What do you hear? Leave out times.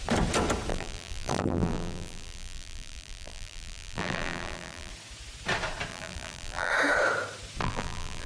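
Irregular sharp knocks and thuds.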